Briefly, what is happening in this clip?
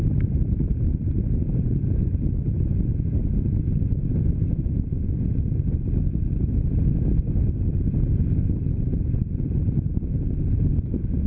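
Harley-Davidson Sportster Iron 883's air-cooled V-twin engine running steadily at cruising speed, mixed with wind noise on the microphone.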